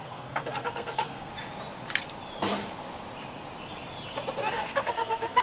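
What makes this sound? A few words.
rooster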